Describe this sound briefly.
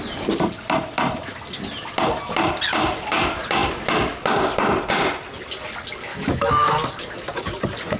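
A hammer driving iron nails into the wooden boards of a hand-built table.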